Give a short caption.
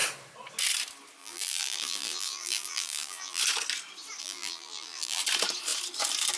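Kitchen knife crunching through a baked oat, nut and seed cereal-bar slab on parchment paper, with the crumbly slab crackling as it is broken apart by hand.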